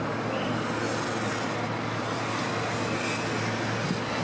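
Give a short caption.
Steady distant engine and traffic noise with a constant low hum.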